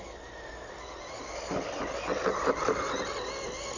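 Brushed 390 electric motor and gearbox of a 1/12-scale 4WD RC truck whining as it drives over grass, with a stretch of rattling from the drivetrain and suspension about halfway through.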